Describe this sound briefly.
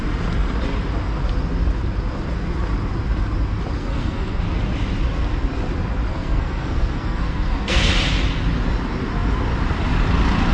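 City street traffic.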